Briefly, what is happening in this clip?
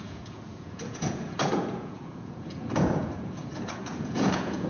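Scattered knocks and clunks as a saxophone case is handled and packed on a stage floor.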